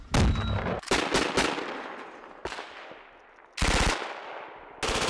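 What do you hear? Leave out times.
A light machine gun fires about five short bursts of automatic fire, each rolling away in an echo.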